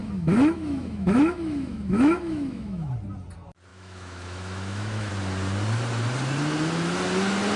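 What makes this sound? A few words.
car engine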